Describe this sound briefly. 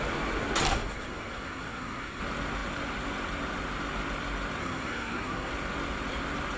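Minibus engine idling steadily, heard from inside the cab.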